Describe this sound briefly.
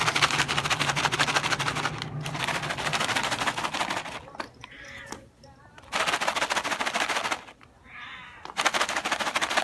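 A plastic pet-food bag crinkling and rattling rapidly and loudly in a long stretch.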